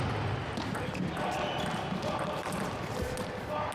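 Plastic table tennis ball being hit back and forth in a doubles rally: a handful of sharp, irregular clicks as it strikes rubber paddles and the table, with voices in the hall behind.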